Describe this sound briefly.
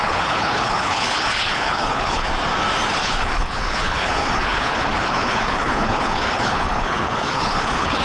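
Jet airliner engines at close range, a continuous loud engine noise with a faint steady whine.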